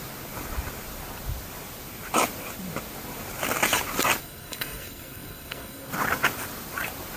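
Rustling and clicking from fishing gear being handled in a bag, a plastic bag crinkling among it, in short scattered bursts with one sharp click about two seconds in.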